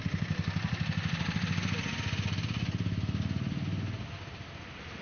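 A small motor-vehicle engine idling close by with a rapid, even chug, dropping away about three and a half seconds in to a fainter street hum.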